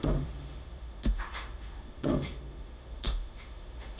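Solenoid valves and their relay modules clicking open and shut, four sharp clicks about a second apart. The relays are switching the valves in a steady cycle, showing that the reworked Arduino control circuit is working.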